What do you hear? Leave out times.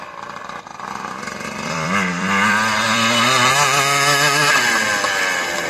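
Yamaha Blaster ATV's two-stroke single-cylinder engine revving as the quad rides past.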